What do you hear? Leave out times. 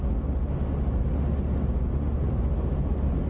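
Steady road noise inside a moving car: a continuous low engine and tyre rumble on wet pavement.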